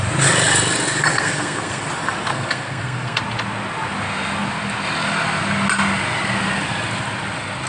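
A few light metallic clicks and clinks, the sharpest about six seconds in, as the CVT variator pulley of a Yamaha Soul GT scooter is fitted by hand onto its shaft. A steady low hum lies under it.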